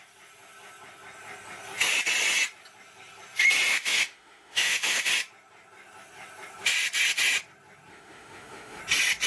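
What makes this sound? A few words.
hiss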